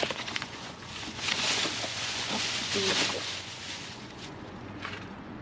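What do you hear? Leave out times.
Clear plastic bag rustling and crinkling as a hand shuffles boxes and packets inside it.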